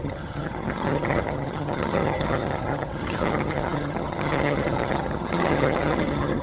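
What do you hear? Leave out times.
Longboard wheels rolling over pavement, a steady rumble that rises and falls with the surface.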